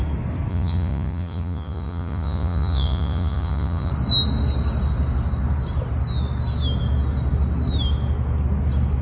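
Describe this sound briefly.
Birds chirping: many short, high, falling chirps, a little apart, over a steady low rumble.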